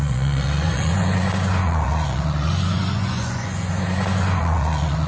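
Ford F-350 plow truck's engine running steadily close by, a low even drone with a hiss above it and two faint clicks.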